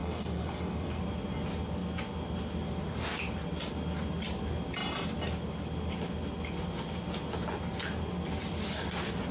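A person eating at a table: scattered small clicks and clatters of handling food and tableware, the loudest about three and four and a half seconds in, over a steady low hum.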